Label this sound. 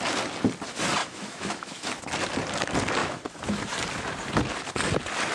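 tarp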